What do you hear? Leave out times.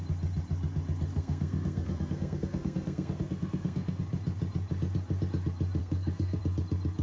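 Suzuki Raider 150's single-cylinder four-stroke engine idling through an aftermarket exhaust.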